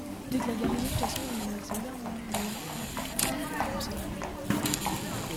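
Horse cantering on a sand arena, its hoofbeats landing as dull, irregular thuds, with a faint voice in the background.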